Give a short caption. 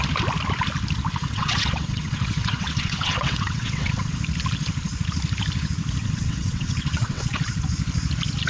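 Muddy water sloshing and splashing as a person wades and drags a fishing net through dense water hyacinth.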